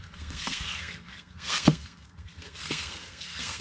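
Cardboard LP record sleeves sliding and scraping against each other as a hand flips through a box of vinyl records, with a couple of sharp taps as sleeves drop back, one about halfway and one near the end.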